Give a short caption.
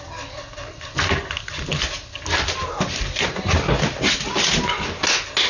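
Kitchen work sounds.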